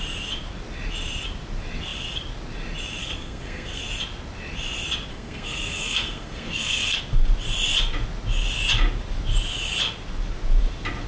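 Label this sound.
breathing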